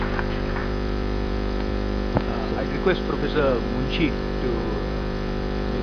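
Steady electrical mains hum with many overtones running under the recording, with faint, indistinct voices in the middle.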